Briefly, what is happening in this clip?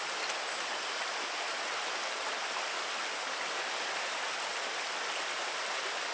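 Shallow river babbling steadily over a pebble bed.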